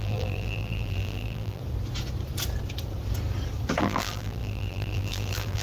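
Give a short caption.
Small plastic nursery pots and tomato seedlings being handled: mostly quiet over a steady low hum.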